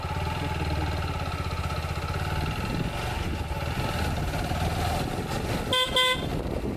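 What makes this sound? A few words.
motorcycle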